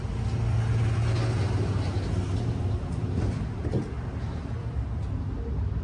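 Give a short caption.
A few small clicks and taps of hands seating a rubber intake tube and hose clamp under the hood.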